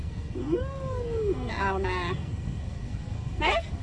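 Siberian husky vocalizing. One long whining call rises and then falls about half a second in, followed by a shorter wavering call and a brief rising call near the end. A steady low hum from the car's idling engine runs underneath.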